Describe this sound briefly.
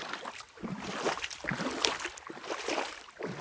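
Shallow water splashing and sloshing in irregular bursts, with a few sharp clicks.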